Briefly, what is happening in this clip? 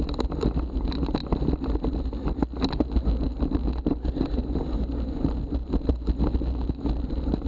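Wind buffeting an action camera's microphone on a moving mountain bike, with a steady low rumble and frequent short rattles and knocks as the bike rolls over the trail.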